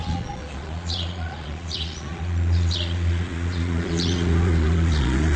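A small bird repeating a short falling chirp about once a second, over the low engine rumble of an approaching MAN diesel railcar that grows louder from about two and a half seconds in.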